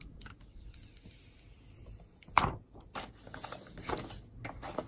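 Thin plastic protective film being peeled off a smartphone, crinkling and crackling in a few short bursts that start about two and a half seconds in.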